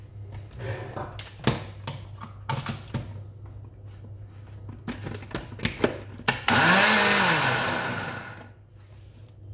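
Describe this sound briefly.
Moulinex countertop blender: a few clicks and knocks as the plastic jar is handled on its base.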